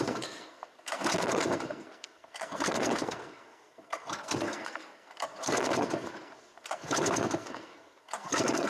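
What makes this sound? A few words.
snowmobile engine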